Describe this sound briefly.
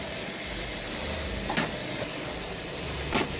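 Woodworking machine running.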